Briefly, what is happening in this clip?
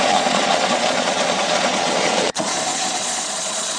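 Hand-held power tool whirring steadily.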